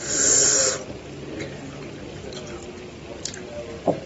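A sharp breath blown out through the mouth, a hiss lasting under a second just after the start. Faint mouth clicks follow, then a single sharp tap about four seconds in as a piece of quesadilla is dipped into a plastic guacamole cup.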